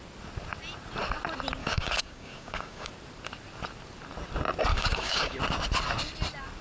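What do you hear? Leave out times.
People talking.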